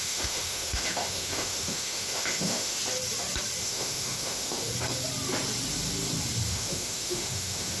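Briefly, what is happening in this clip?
Chicken pieces frying in oil in an aluminium wok, sizzling steadily while a metal ladle stirs them, scraping and clicking against the pan.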